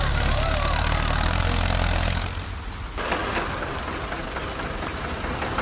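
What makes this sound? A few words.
tractor engine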